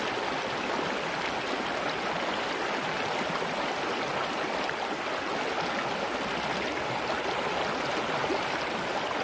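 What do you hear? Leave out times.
Water of a shallow, rocky stream rushing and splashing over stones in a steady, even rush.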